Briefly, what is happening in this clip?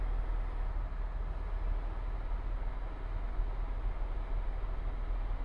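Cockpit noise of an EC130 T2 helicopter in cruise flight: its main rotor and Arriel 2D turboshaft make a steady deep rumble with a hiss on top.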